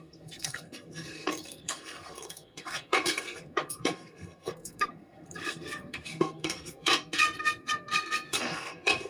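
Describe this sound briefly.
Metal pot and kitchen utensils clattering, clinking and scraping against a ceramic serving platter as stew is poured out and spread.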